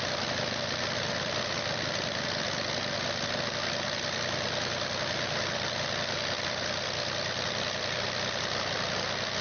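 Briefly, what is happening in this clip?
Antique aeroplane's piston engine running steadily, its propeller turning, with no change in speed.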